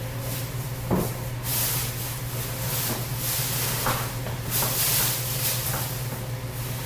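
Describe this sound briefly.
Plastic wrapping and packaging rustling and crinkling in bursts as plastic-wrapped sofa pieces are pulled from their shipping box, with a couple of knocks. A steady low hum runs underneath.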